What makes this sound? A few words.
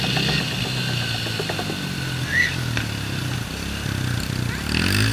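dirt bike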